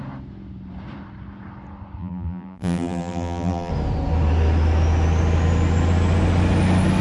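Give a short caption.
A 4th-gen Ram's Cummins inline-six turbo diesel accelerating hard away down the road.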